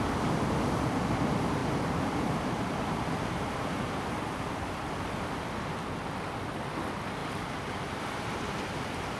the waves dashed against the rocks, Sound of the waves, birds sound
Zoom H2n MS+XY